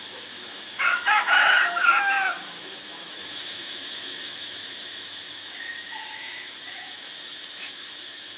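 A loud bird call about a second in, lasting about a second and a half, made of several pitched notes that bend in pitch, over a steady high-pitched background drone. A few faint short calls follow later on.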